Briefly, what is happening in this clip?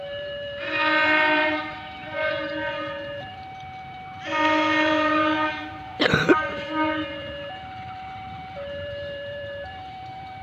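Diesel locomotive horn sounding as the train approaches.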